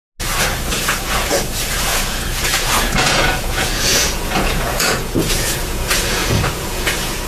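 Cookware and utensils handled on an electric coil stove: a few knocks and clinks of spatula, pan and lid, the loudest about three seconds in and a sharp clink about five seconds in.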